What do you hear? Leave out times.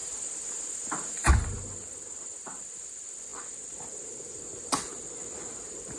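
Steady high buzz of insects.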